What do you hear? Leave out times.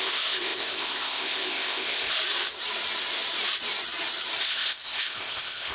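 Cordless drill driver spinning a Panasonic universal hole saw into plasterboard with wood backing behind it.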